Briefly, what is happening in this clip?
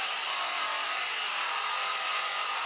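Bosch circular saw with a 56-tooth Diablo non-ferrous blade running steadily while cutting a long length of aluminium.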